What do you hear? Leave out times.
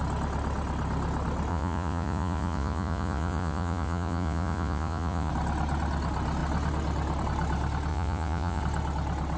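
Detroit Diesel 8V71 two-stroke V8 diesel idling steadily, running again after its emptied fuel system was primed by hand.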